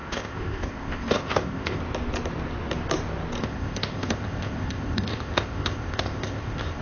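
Irregular light metallic clicks and taps of a small spanner and bolts as a passing lamp is fastened to its handlebar mounting bracket, over a steady low hum.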